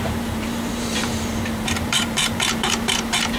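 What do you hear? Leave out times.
Small brush tapping and scraping over the teeth of a metal gear on a BSR UA15SS record changer as grease is worked onto them: clusters of quick, light clicks with short pauses between.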